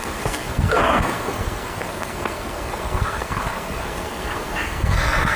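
A bird's harsh call about half a second in, followed by two fainter calls later, over low wind rumble.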